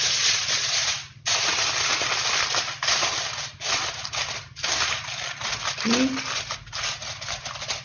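A sheet of aluminium foil crinkling and rustling in irregular bursts as it is spread over a large pot and pressed down around the rim.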